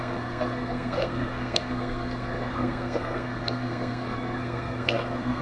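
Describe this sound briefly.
Steady low electrical hum and hiss of room tone, broken by a handful of short, sharp clicks.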